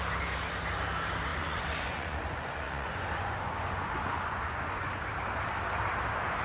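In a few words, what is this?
jet engine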